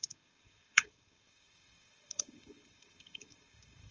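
A few faint, scattered computer keyboard keystrokes, the clearest about a second in, against near silence.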